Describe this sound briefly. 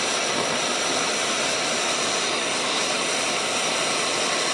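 Handheld gas blowtorch burning with a steady hiss as its flame heats a 5 mm thick steel angle bar so that it can be bent.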